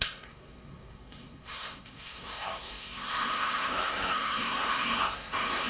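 Air-powered sanding tool on a car hood: a click, then a short hiss of air about two seconds in, then from about three seconds in a steady whine with hiss as it runs against the paint, wavering slightly. It breaks off briefly near the end and starts again.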